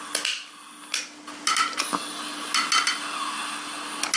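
Long-reach butane utility lighter clicking as its trigger is pressed and released to light a candle: about four sharp double clicks, spread a second or so apart, over a faint steady hum.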